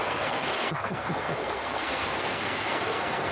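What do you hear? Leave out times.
Small surf waves washing steadily onto a sandy beach, a continuous rush.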